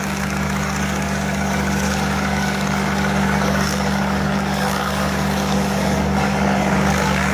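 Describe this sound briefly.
Ditch Witch SK850 compact tracked loader's engine running steadily, driving a hydraulic stump grinder attachment whose toothed wheel is grinding into a tree stump.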